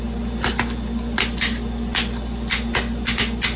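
Irregular sharp pops and crackles, about ten in four seconds, of hot fat spattering in pans on the stove, over a steady low hum.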